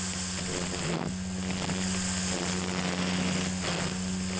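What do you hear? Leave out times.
Wild Badger 40-volt cordless string trimmer running at full speed, its spinning line cutting grass and weeds with a high hiss and irregular ticks.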